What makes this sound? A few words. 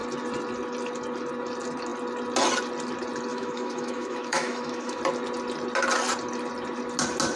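spoon and pot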